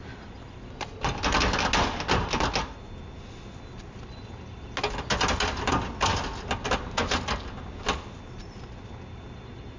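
Two bursts of rapid knocking and clattering, the first about a second in and the second around five seconds in, ending with a single knock near eight seconds.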